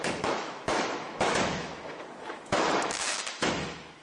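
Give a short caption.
Weco Firefighter firework going off.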